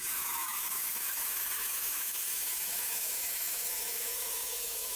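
Tap water running into an aluminium pot and splashing as the pot fills, starting suddenly as the flow begins.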